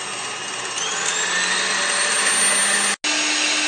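KitchenAid stand mixer running with its wire whisk, beating eggs and sugar until they double in volume. The motor's whine rises as it speeds up about a second in, breaks off for an instant about three seconds in, then runs on steadily.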